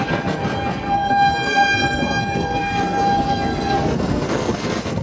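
Outdoor tornado warning siren sounding one steady tone over a constant rush of wind noise, the tone ending about four seconds in while the wind noise continues.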